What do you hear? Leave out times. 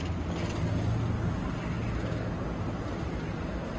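Road traffic noise: a steady hum of passing cars.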